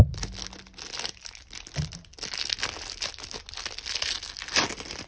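Clear plastic packaging bag crinkling and rustling as fingers work it open, with a couple of loud knocks of handling right at the start.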